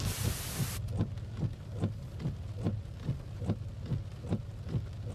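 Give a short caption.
Heavy rain hissing on a moving car over steady road and engine rumble, heard from inside the cabin, with two brief louder surges of hiss.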